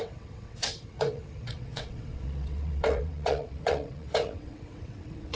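Sharp metallic clinks and knocks, about ten at irregular intervals, each with a short ring, as a steel clutch pressure plate is handled and seated against the flywheel.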